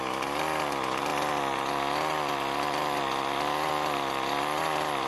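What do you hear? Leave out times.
Losi MTXL's two-stroke gas engine idling during a heat-cycle break-in.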